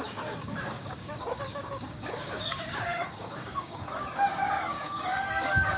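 Chickens clucking and calling close by, with one long drawn-out call about four seconds in.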